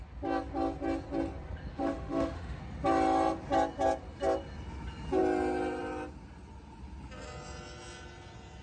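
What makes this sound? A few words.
train horn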